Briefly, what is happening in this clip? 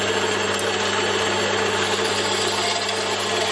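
Metal lathe running steadily.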